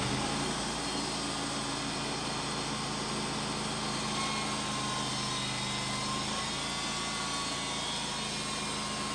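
Wood-Mizer LT35 bandsaw sawmill's gasoline engine running steadily, with a thin steady whine over it.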